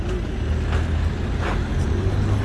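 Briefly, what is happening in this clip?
City street traffic: the steady low rumble of passing cars, with a few faint clicks scattered through it.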